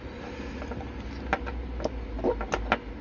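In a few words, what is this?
lock pick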